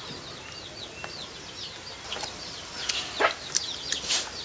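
Birds chirping in many short, high, quick calls, with a few sharp clicks in the second half.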